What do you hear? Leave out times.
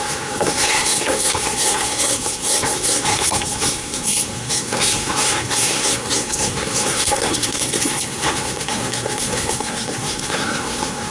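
Pencil scratching on paper in quick, repeated sketching strokes: short scratchy rasps in uneven runs, with some sharper strokes standing out.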